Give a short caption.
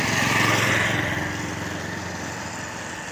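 A vehicle engine running while on the move.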